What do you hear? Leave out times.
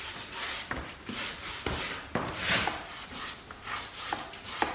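Small hand brush scrubbing over the weathered wooden back of a bench in quick, irregular scratchy strokes.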